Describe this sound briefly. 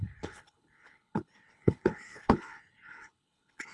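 Crows cawing over and over, many short calls through the whole stretch.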